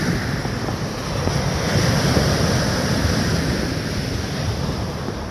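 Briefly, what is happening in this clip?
Lake Michigan waves washing onto a pebbly shore.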